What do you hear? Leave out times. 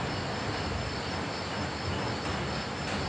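Steady rain, an even hiss with a steady high-pitched ringing tone running through it and a few sharp taps.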